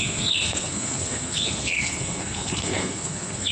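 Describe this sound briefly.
Forest ambience: a steady high-pitched insect drone.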